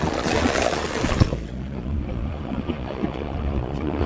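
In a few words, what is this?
wind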